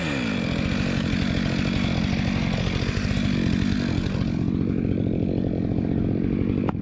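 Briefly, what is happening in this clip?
Stihl MS 462 two-stroke chainsaw running at high revs while cutting through a tree trunk. The engine note swoops up and down in several quick runs.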